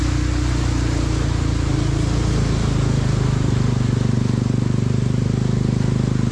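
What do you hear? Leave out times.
Honda CRF150L's single-cylinder four-stroke engine running steadily on the road, under wind and road noise.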